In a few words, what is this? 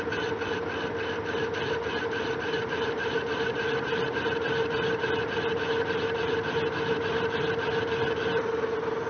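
metal lathe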